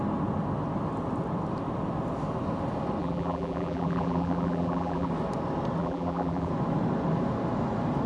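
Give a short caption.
Steady, unbroken engine running noise with a constant hum from a car carrier being loaded with new cars up its stern ramp.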